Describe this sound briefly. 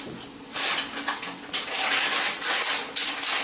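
A cat licking and pawing a sheer net curtain.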